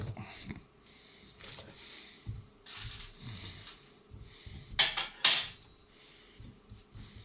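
Chopped vegetables (cauliflower, cucumber and carrot pieces) handled and pressed down by hand into a glass jar, with scattered rustles and light knocks. Two louder, sharper clatters come a little past halfway.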